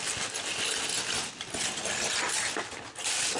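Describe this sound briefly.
Tissue paper rustling and crinkling as it is peeled open and folded back, crackling on and off.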